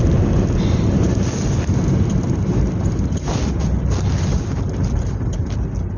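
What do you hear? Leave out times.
A car running, heard from inside the cabin.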